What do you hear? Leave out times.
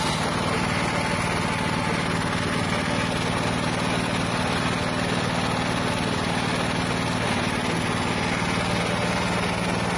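Small single-cylinder petrol engine, Tesla-branded, running at a steady speed and driving a fish-pellet extruder through a belt and pulley.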